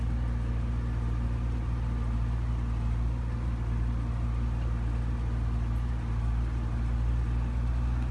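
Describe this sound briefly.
Belarus MTZ 820 tractor's four-cylinder diesel engine running steadily under load while pulling a seven-disc plough, heard from inside the cab.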